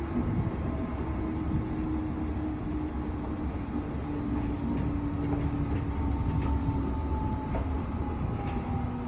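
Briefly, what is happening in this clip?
Cabin sound of a Yurikamome rubber-tyred automated guideway train running on its elevated track.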